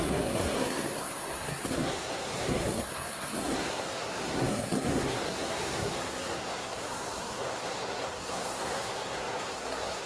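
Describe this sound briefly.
Onboard sound of a radio-controlled jet landing.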